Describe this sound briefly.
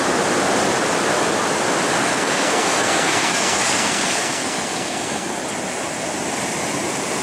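Ocean surf breaking and washing up a sandy beach.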